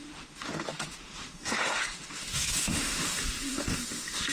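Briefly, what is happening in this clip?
Water splashing and trickling, with scattered knocks.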